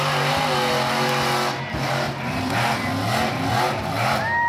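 Bigfoot monster truck's engine revving hard, its pitch rising and falling as the throttle is worked. About four and a half seconds in, a separate high tone comes in and is held briefly.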